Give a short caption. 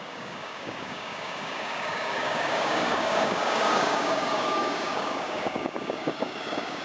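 DB Regio double-deck regional train running in along the platform.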